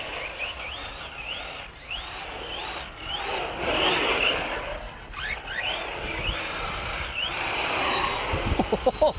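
The electric motor of a BSD Racing Mad Monster 1/5-scale 4WD RC monster truck whines up and down over and over as it is throttled, with tyre noise on pavement. Near the end comes a rapid run of low thumps.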